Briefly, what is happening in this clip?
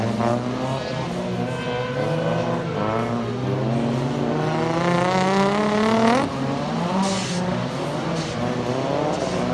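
Several classic four-stroke racing motorcycles' engines revving hard as a pack goes by. Their notes climb and drop sharply at gear changes, overlapping one another.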